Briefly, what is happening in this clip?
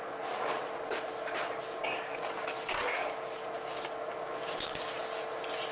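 Chimney inspection camera and its cable being lowered down a heating flue, rubbing and scraping against the flue walls in irregular scrapes with occasional sharp knocks, over a steady hum.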